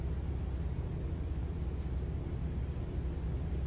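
A boat's engine running steadily with its churning wake: a loud, even, low drone and water noise.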